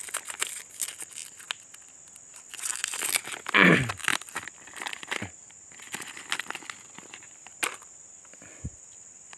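Clear plastic lure packet crinkling, rustling and being torn open by hand, in irregular bursts with small clicks. About three and a half seconds in there is one brief, louder sound that falls quickly in pitch.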